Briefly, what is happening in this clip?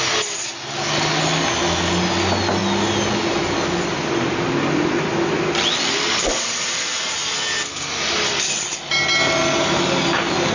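Electric angle grinder running with a steady motor whine while its disc cuts into thin steel rods, giving a loud, high hiss.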